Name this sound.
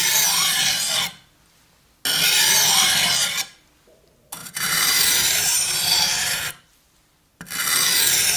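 whetstone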